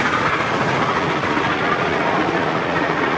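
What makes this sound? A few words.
steam train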